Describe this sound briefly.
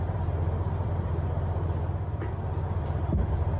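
A steady low hum.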